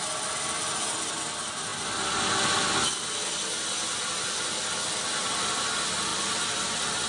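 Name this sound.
band saw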